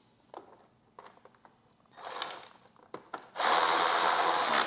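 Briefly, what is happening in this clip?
Cordless power driver running bolts into a motorcycle's inner-fairing speaker pods. It runs in short bursts.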